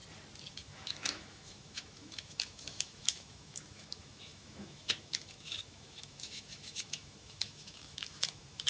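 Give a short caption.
Folded origami paper crinkling in faint, irregular sharp crackles as its flaps are pushed in and pulled up into lotus petals.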